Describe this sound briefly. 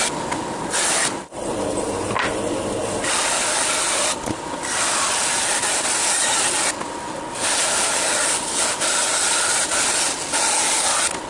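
Band saw cutting a thick teak slab along a curve: a steady hiss of the blade through the wood over the machine's hum, easing off and coming back several times as the slab is turned.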